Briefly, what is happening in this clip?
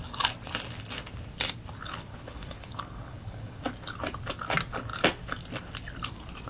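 Close-miked biting and chewing of grilled Portuguese chicken eaten by hand, with many short, sharp mouth clicks.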